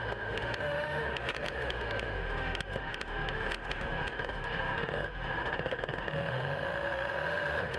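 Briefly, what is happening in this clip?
Beta 300 RR two-stroke enduro motorcycle engine, heard close up from the handlebars, revving up and down as the bike is ridden over rough dirt trail, with frequent knocks and rattles from the bike going over the ground.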